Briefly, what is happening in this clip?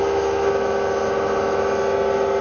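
Grizzly G8689Z CNC mini mill cutting aluminium plate with an end mill: a steady machine whine of spindle and cutting.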